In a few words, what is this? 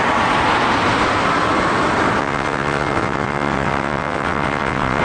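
jet airliner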